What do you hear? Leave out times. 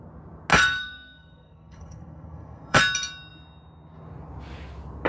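Hand hammer striking a blacksmith's flatter held on a hot steel bar on an anvil, flattening the bar.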